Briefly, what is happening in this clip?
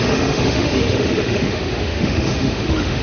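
Coal gondolas of a long freight train rolling past close by, their steel wheels rumbling and clattering steadily over the track.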